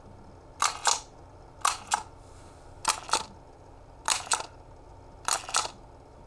Sound effects > Objects / House appliances
A spinning face toy.